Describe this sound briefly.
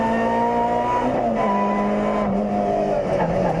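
Renault Clio Sport rally car's engine heard from inside the cabin at stage pace. The revs climb in long rising sweeps and drop sharply at each upshift, and several times fall away deeply as the car brakes and changes down for a corner before climbing again.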